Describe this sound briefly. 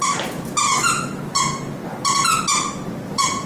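Toy poodle giving short, high-pitched yips and barks over and over in irregular quick clusters, the excited frenzy of a wet dog after a bath.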